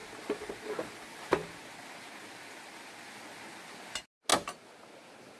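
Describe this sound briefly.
Machete chopping into green bamboo poles as sharp strikes. A few scattered blows come first.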